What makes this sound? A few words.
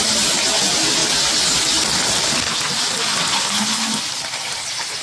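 frying fish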